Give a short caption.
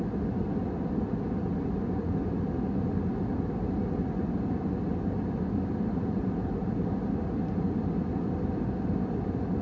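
Steady cabin noise of a jet airliner in cruise, heard inside the cabin: an even low rush of engine and airflow noise with a faint steady hum running under it.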